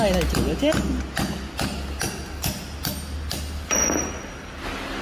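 Hammer blows on steel, about two a second, forging the heated end of a steel shaft around a 10 mm square bar to shape a square hole. The last and loudest blow, about three and a half seconds in, leaves a high metallic ring for most of a second, and then the hammering stops.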